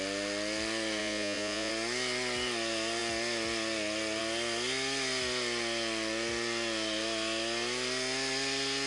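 Poulan 2150 two-stroke gas chainsaw held at full throttle while cutting into a 4x4, its engine pitch sagging and recovering as it labors in the cut. The chain is dull.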